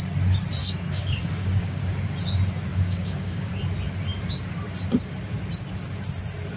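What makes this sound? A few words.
bird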